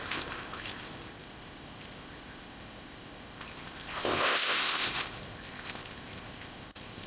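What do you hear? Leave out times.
Red deer hinds wading in shallow stream water: irregular splashing and sloshing with their steps.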